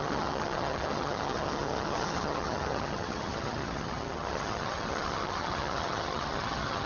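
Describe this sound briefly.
Ocean surf breaking and washing over rocks close by: a steady, loud rushing of white water.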